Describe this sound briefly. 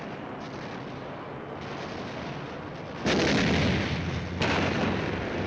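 Landing-craft engines droning steadily, broken by loud explosions.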